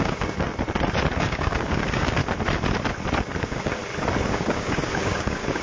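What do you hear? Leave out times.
Helicopter rotor and engine noise heard from aboard the helicopter.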